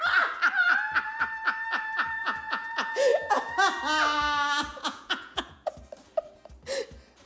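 Women laughing hard in rhythmic bursts, with a steady high-pitched tone held under the laughter for about three seconds. The laughter dies down about two-thirds of the way in.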